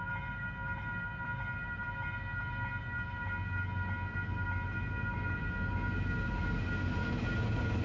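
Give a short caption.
Level crossing warning bells ringing steadily while a diesel freight train's rumble slowly builds.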